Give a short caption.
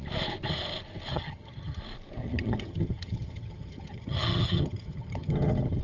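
Water rushing and sloshing around a speargun-mounted camera as the diver swims up, coming in irregular surges.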